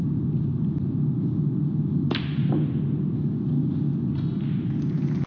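A sharp click of snooker balls striking each other about two seconds in, with a fainter click just after, over a steady low arena hum that cuts off suddenly near the end.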